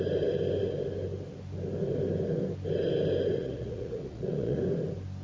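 Cavernous bronchial breath sounds heard through a stethoscope: low-pitched, hollow breathing in repeated inspiration and expiration phases with brief pauses between them. It is the sign of an underlying lung cavity with irregular walls or an open pneumothorax.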